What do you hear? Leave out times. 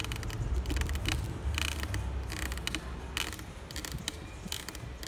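Bicycle rolling over city asphalt: a steady low road-and-wind rumble, with irregular rattling, ratchety clicks from the bike.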